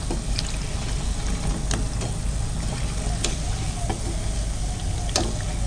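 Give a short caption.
Arbi-leaf vadas deep-frying in a kadhai of hot oil, a low steady sizzle, with a few sharp clicks of the metal slotted spoon against the pan.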